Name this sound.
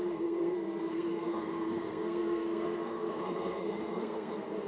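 bee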